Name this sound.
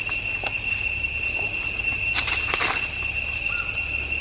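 insect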